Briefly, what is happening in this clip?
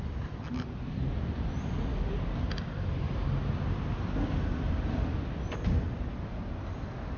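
Street ambience with a motor vehicle passing.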